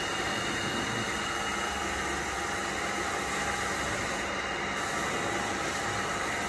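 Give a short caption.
DPM CNC bed mill running steadily under power: an even mechanical hum and hiss with several steady whining tones.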